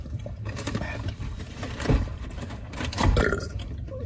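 A person burping, twice, about a second apart, the second one longer.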